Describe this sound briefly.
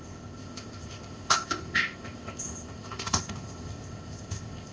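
Small clicks and scrapes of a mixer-grinder jar and its lid being handled as ground spice paste is scraped out by hand.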